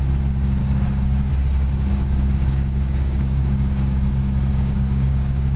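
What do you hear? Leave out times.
Piper PA-28-161 Warrior's four-cylinder Lycoming engine and propeller droning steadily, heard from inside the cabin on final approach.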